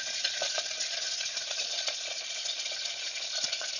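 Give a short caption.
Green chillies sizzling steadily as they fry in hot oil in an aluminium pot.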